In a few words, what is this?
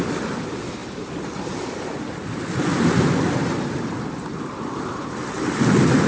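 waves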